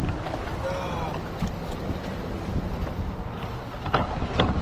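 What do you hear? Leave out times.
Wind buffeting the camera microphone, a steady low rumble, with faint voices in the background.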